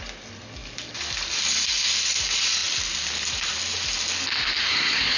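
Quinoa and spinach veggie patties sizzling as they fry in hot coconut oil in a skillet. The sizzle is faint at first and builds up about one and a half seconds in, then holds steady. It is the little sizzle wanted when the patties go in, a sign the oil is hot enough.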